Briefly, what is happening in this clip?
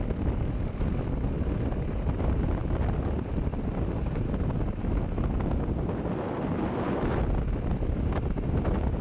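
Heavy wind buffeting on the microphone while riding a motorcycle on a gravel road, with the bike's running and tyre noise underneath as a steady rumble.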